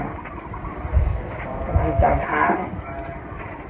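A lull in a man's speech: a faint voice in the background and a few low bumps.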